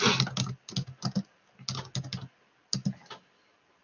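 Typing on a computer keyboard: four quick runs of key presses with short gaps between them, as a short line of text is entered.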